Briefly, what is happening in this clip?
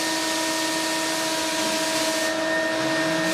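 CNC router spindle running at a steady high-pitched whine while milling wooden stair treads, with the dust extraction running.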